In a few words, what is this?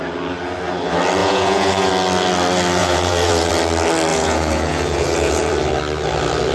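speedway motorcycle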